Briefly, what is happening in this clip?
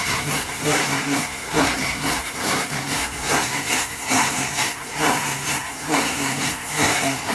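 Goosky S2 small electric RC helicopter in flight.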